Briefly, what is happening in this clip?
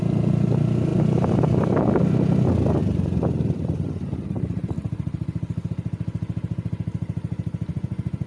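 Yamaha NMAX scooter's single-cylinder engine starting up suddenly and running steadily while it pulls away at low speed.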